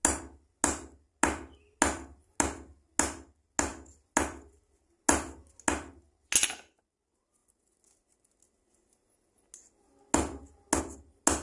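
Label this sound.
hammer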